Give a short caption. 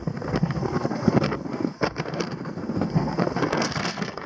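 Strong mountain-top wind buffeting the microphone in loud, uneven gusts.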